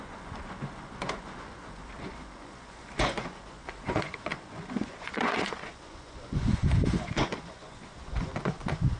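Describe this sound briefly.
White plastic motorcycle top case being opened and handled, giving scattered sharp clicks and knocks from its latch and lid.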